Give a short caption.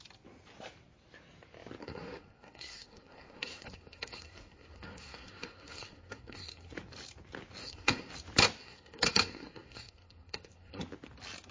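Hand ratchet clicking as it is worked back and forth on a thread-locked Torx T50 bolt of a seat-belt pretensioner.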